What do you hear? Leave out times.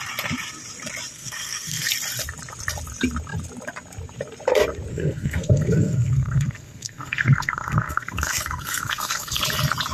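Spaghetti in a creamy sauce being stirred and tossed in the pan, making wet, sticky sounds, with a few sharp clicks and knocks of the utensil.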